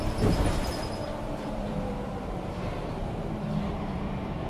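Mercedes-Benz O530 Citaro Facelift city bus with ZF Ecomat automatic gearbox running, a steady engine drone. Less than a second in there is a short louder burst with a thin high squeal.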